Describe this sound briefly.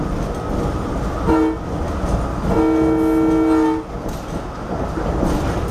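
Leslie RS2M horn on a GE Silverliner IV electric railcar sounding the grade-crossing signal, long, long, short, long. Under it, the steady rumble and clatter of the car running on the rails.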